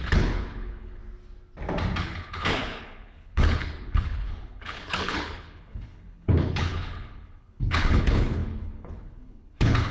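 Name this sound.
power drill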